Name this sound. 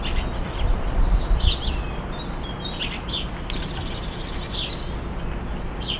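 songbird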